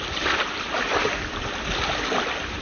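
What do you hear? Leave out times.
Lake ambience.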